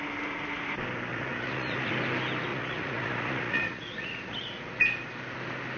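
A bus engine running with a steady hum as the bus approaches; the hum drops to a lower pitch about half a second in.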